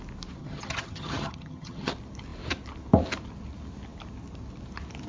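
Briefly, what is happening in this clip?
Chow Chow chewing a treat: irregular crunches and mouth clicks.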